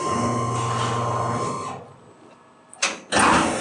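Steady hum of the CNC milling machine running, with a thin high tone over it, cutting off abruptly about halfway. Near the end comes a sharp click and a brief sliding rush.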